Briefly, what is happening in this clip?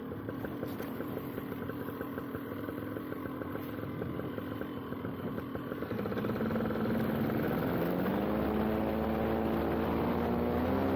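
Paramotor engine and propeller running at a steady low throttle.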